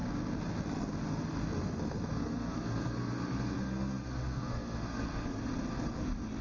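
Rotax Max 125cc single-cylinder two-stroke kart engine running at racing speed, heard from an onboard camera on the kart, with other karts close by. The engine sound cuts in abruptly just after the start and then holds steady.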